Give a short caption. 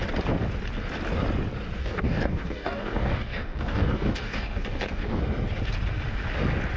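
Mountain bike descending a rough, rocky dirt trail at speed, heard on a rider-mounted camera: tyres running over dirt and stone with frequent rattles and knocks from the bike over the bumps, under a steady rumble of wind on the microphone.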